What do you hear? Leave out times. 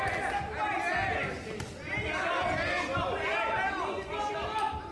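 Several voices shouting over one another in a large hall, supporters and cornermen calling out to the boxers during an amateur bout.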